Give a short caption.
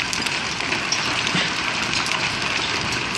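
Hail falling hard: a steady, dense patter of hailstones hitting the ground, with scattered sharper clicks.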